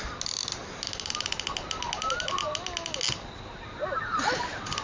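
Fishing reel clicking fast as its handle is cranked to wind in line, in a long run and then a shorter one near the end. A short hiss comes just before, and thin wavering squeaks sound over the clicking.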